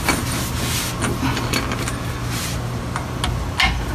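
Socket wrench with a 24 mm socket handled against the rear differential's drain plug: a few light scattered metallic clicks, then one sharp metal clink near the end as the socket goes onto the plug to snug it up.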